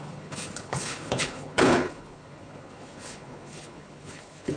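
Walk-in cold room door being unlatched at its lever handle and pulled open: a few clicks from the handle and latch, then the loudest sound, the door coming open, about two seconds in.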